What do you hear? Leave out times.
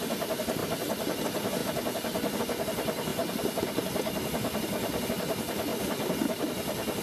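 Baldwin 4-6-0 tank steam locomotive heard from its footplate while running: a steady hiss of steam over the rapid rattle and clatter of the engine and cab.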